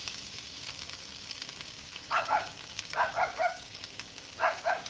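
Salted fish frying in hot oil in a steel wok, a steady sizzle. Three groups of short, sharp animal calls in twos and threes cut in over it, about two, three and four and a half seconds in.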